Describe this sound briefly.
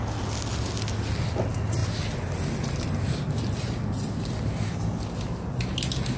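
Handling noise and footsteps on a steel fire escape: a steady low rumble with scattered light clicks and knocks, irregularly spaced.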